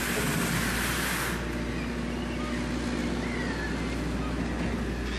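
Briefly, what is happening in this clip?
Bale wrapping machine running steadily, its film ring turning around a waste bale, with a low machine hum.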